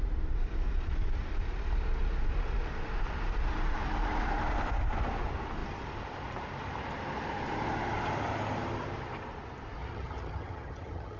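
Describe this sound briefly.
Street traffic noise with a low rumble, two vehicles passing by.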